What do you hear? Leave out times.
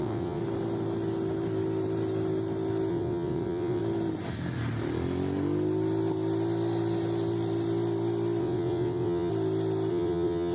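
Quad bike (ATV) engine running at steady high revs carrying two riders.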